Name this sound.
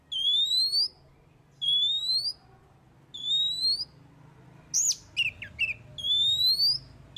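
magpie-robin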